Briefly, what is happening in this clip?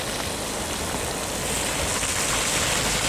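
Cars driving through standing water on a flooded, wet road: tyres hiss and splash through the puddles while engines run.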